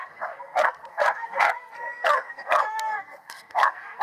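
Corgis barking in rough play, sharp barks coming about twice a second, with a short high whine about three seconds in.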